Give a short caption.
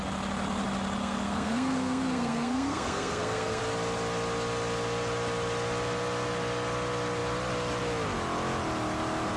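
Jet boat engine heard from on board, running loud under the driver's throttle.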